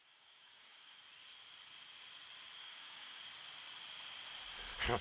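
Crickets chirping in a steady high chorus, fading in from silence and growing louder.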